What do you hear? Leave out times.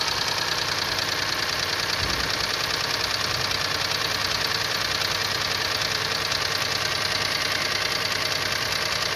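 Ford 1.0 EcoBoost three-cylinder turbocharged engine idling steadily with a rapid knock. This is the knock of oil starvation, which comes when pieces of the breaking-up wet timing belt clog the sump strainer.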